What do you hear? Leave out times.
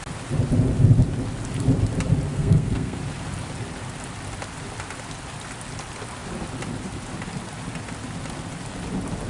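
Steady rain falling with thunder: a low rumble through the first part fades away.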